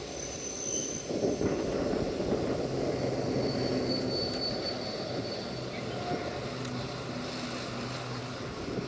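A steady low motor hum over a rushing, rumbling noise that swells about one and a half seconds in.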